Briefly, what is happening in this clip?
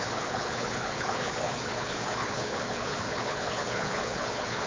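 Steady rushing water noise from a large aquarium's filtration, with a faint steady hum under it.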